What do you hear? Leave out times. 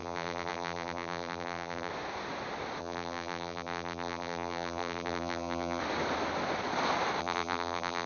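Steady rush of wind and road noise on the microphone of a camera riding along on a moving vehicle.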